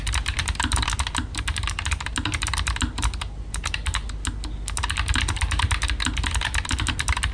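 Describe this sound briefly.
Continuous typing on a Keychron S1 low-profile mechanical keyboard with clicky Gateron Low Profile Blue switches and LSA double-shot PBT low-profile keycaps: a dense run of key clicks with a few brief pauses.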